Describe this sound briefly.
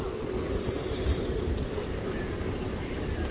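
Steady outdoor traffic ambience: a low rumble and hiss of passing vehicles, with a faint steady hum underneath.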